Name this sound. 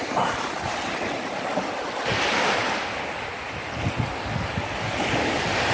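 surf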